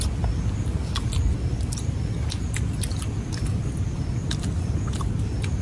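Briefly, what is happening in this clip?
People biting and chewing pieces of cooked chicken: scattered small clicks and crunches over a steady low rumble.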